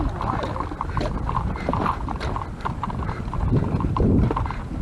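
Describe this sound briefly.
Many dogs' claws clicking irregularly on a wooden boardwalk as the pack walks, over the low rumble of a stroller rolling across the planks.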